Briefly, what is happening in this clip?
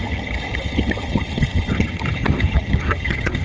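Underwater sound heard through a GoPro dive housing.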